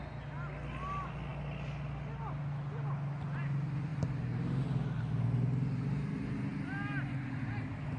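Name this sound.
motor hum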